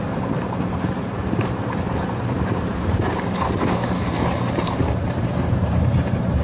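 Palomino Quarter Horse gelding's hoofbeats thudding on soft arena dirt as it moves under a rider, loudest about three and a half seconds in as it passes close. One sharp, loud thump near the end.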